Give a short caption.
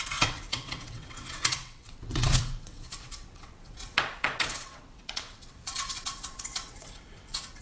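Handling clatter of a cut-open tomato-can windscreen and small brass white-gas stove: several sharp knocks and metallic clinks.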